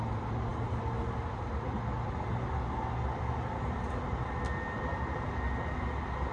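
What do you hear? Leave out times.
Interior noise of a JR East E721-series electric train running: a steady low rumble of the wheels on the rails under a hum of steady low tones.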